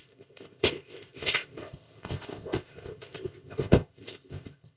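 A cardboard box being opened by hand: irregular rustling and scraping of cardboard flaps and tape, with several sharp knocks, the loudest about a second in and again near the end.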